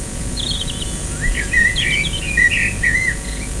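European robin singing faintly: a few high chirps, then a short warbling phrase, over a steady low hum.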